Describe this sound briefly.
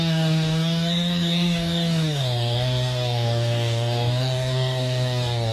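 Stihl chainsaw fitted with a small chainsaw mill, running under load as it rips lengthwise through a squared log.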